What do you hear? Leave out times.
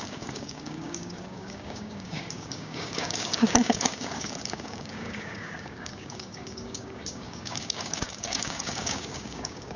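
Dogs, including an Afghan hound, chasing each other in play: paws pattering and scuffing on dry, leaf-strewn dirt.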